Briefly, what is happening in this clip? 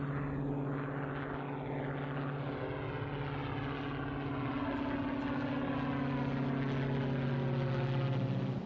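MQ-1C Gray Eagle drone's piston engine and pusher propeller droning as it flies overhead, its pitch slowly falling as it passes.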